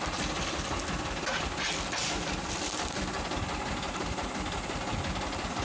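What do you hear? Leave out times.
Mitsubishi Canter dump truck's diesel engine idling steadily.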